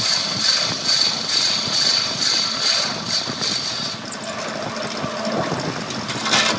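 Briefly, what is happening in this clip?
Wood lathe spinning a large wooden vase while a hand-held tool cuts into its mouth.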